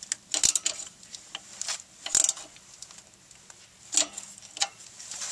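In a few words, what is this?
ratchet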